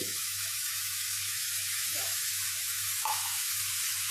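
Canned sardines in tomato sauce going into a hot pan of sautéed bottle gourd, sizzling steadily as they fry. One sharp knock about three seconds in.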